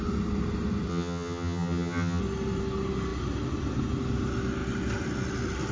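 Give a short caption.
Caterpillar 312B hydraulic excavator's diesel engine running under load through a dig, swing and dump cycle, its pitch dipping and recovering as the hydraulics work. A few sharp knocks stand out over the engine.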